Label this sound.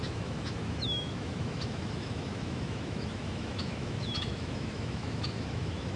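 river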